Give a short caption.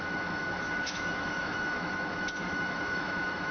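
Diesel locomotives running, a steady heavy drone.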